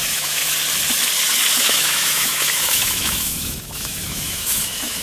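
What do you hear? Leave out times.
Liquid nitrogen being poured from a dewar through a plastic funnel into a plastic bottle, trickling and hissing as it boils off on contact.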